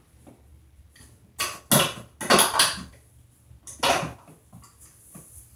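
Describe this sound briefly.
Irregular knocks, scrapes and clatter of hand work with tools and parts at an electrical box in a wall, in short separate bursts with quiet gaps between.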